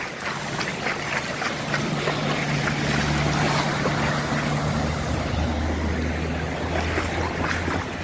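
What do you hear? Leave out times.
Muddy floodwater running across a street, with gusts of wind buffeting the microphone.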